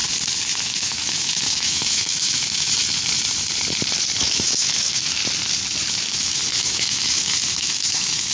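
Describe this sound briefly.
Dry grass and leaf litter burning in an open ground fire: a dense, steady crackle of many small snaps and pops.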